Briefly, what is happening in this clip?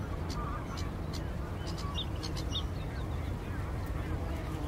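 Wadden Sea mudflat soundscape: a flock of waterbirds, geese among them, calling continuously.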